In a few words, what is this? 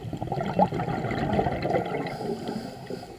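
scuba bubbles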